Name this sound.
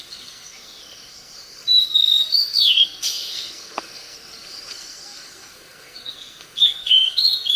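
bird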